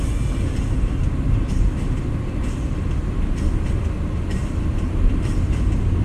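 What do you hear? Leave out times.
Car driving along a paved road: steady low engine and road rumble from the moving car.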